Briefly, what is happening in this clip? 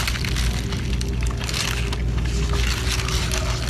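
Paper wrapping of a burrito crinkling and rustling as it is handled, over a steady low hum.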